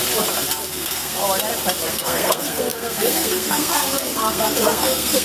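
Fried rice sizzling on a teppanyaki flat-top griddle while metal spatulas scrape and stir it, with a few sharp taps of spatula on steel.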